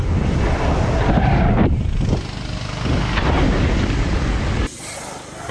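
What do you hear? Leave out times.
Wind buffeting the helmet-camera microphone of a mountain bike ridden fast toward a jump.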